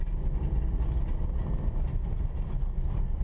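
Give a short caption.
Citroën 2CV's air-cooled flat-twin engine running steadily at speed, with road noise, heard from inside the cabin.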